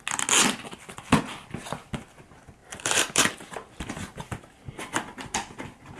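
Cardboard box being opened by hand: its packaging tape and flaps picked at and torn, giving irregular crinkling and ripping noises.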